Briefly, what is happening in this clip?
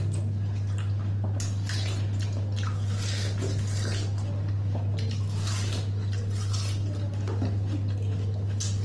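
Two people biting into and eating watermelon slices, with wet, crunchy biting and slurping throughout and a handful of sharp knocks. A steady low hum runs underneath.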